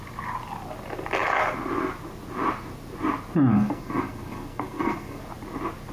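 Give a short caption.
Pringles potato crisps being bitten and chewed: irregular crunches and crackles of chewing.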